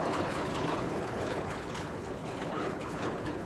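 Heavy truck's protective shutter rattling steadily as it moves, a dense metallic clatter of many small clicks.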